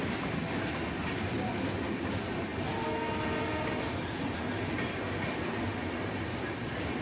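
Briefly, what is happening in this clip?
Passenger express train of LHB coaches rolling slowly past, wheels clicking over the rail joints.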